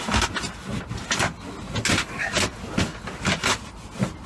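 A cloth rubbed firmly over a bitumen sound-deadening sheet stuck to a car's sheet-metal floor panel, in short, uneven strokes about one or two a second, pressing the sheet down to push out air bubbles.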